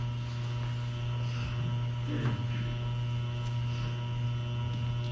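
Steady electrical mains hum, with a faint short sound about two and a half seconds in.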